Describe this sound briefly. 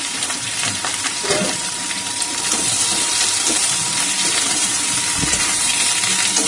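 Chopped vegetables sizzling in hot oil in a metal wok while a steel spatula stirs them, with scattered clicks and scrapes of the spatula on the pan.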